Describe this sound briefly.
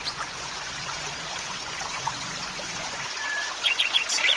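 Forest ambience: birds chirping in short repeated calls and quick trills, scattered throughout, over a steady hiss.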